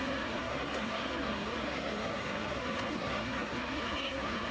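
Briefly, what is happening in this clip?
Plasser & Theurer APT 1500 RA rail-welding machine's diesel power unit running steadily: a constant mechanical hum with several steady whining tones.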